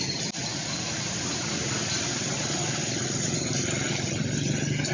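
A motor vehicle's engine running steadily close by, a low hum that grows slowly louder.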